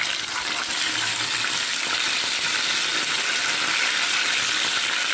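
A piece of spice-braised chicken frying in hot oil in a frying pan: a loud, steady sizzle with fine crackling, cutting off abruptly near the end.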